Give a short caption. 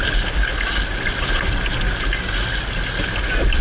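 Sea water rushing and splashing along the hull and in the wake of a sailing boat, with wind buffeting the microphone as a low rumble.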